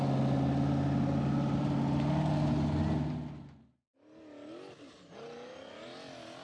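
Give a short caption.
Turbocharged LS1 V8 of a Formula Offroad buggy running hard on a hill climb.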